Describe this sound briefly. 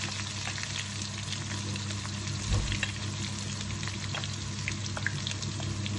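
Chopped onions sizzling in hot oil in a wok: a steady hiss dotted with small crackles as they are stirred with a spatula.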